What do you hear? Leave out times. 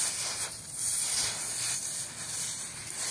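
Red-hot metal ball hissing and sizzling as it is pressed and rolled into snow, flashing the melt into steam.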